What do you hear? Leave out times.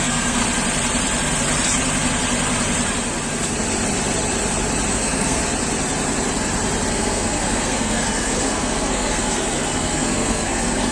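Fire engine's diesel engine idling steadily, an even low hum that does not change.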